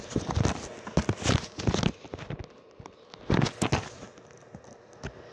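Handling noise from a phone held close to its microphone: a run of knocks, bumps and scrapes as the phone is gripped and moved, loudest around one and a half seconds in and again about three and a half seconds in.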